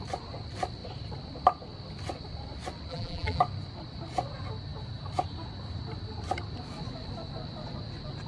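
Knife chopping green onions on a wooden cutting board: single sharp knocks spaced about half a second to a second apart, over a steady high-pitched whine.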